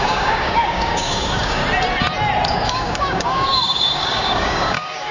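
Basketball game sounds in a gym: sneakers squeaking on the hardwood court, a ball bouncing and players' and spectators' voices. A brief steady high tone sounds about three and a half seconds in.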